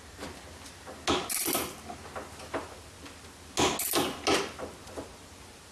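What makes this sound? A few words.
torque wrench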